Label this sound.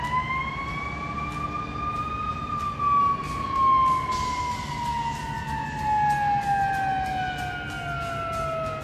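fire engine siren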